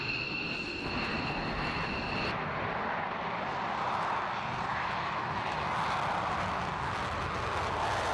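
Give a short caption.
F-15J fighters' twin turbofan jet engines running at taxi power: a steady high-pitched whine over a broad jet rush.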